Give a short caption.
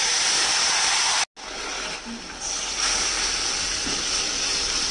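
Hot water poured into a kadai of hot mustard oil with nigella seeds, setting off a loud, steady sizzling hiss.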